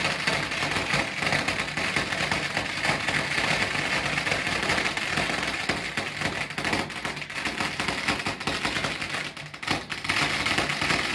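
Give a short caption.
A long string of firecrackers burning down, a continuous rapid crackle of small bangs that runs on without a break.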